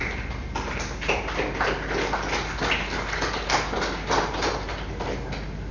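A run of irregular soft taps and knocks for about five seconds, the sound of people moving about: footsteps and handling of chairs or objects.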